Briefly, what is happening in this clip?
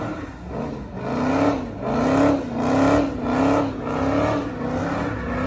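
A car doing donuts in its own tyre smoke: the engine is revved up and let off over and over.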